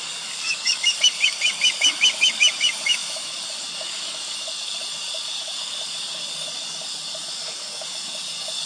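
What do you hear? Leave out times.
Osprey fledgling calling.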